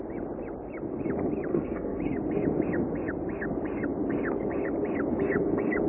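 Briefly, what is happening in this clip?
Falcon chick begging at a feeding.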